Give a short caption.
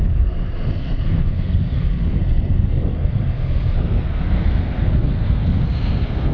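Boeing 737-800 airliner's CFM56 jet engines running loud as the aircraft passes.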